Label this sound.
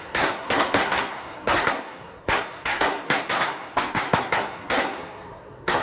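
firecrackers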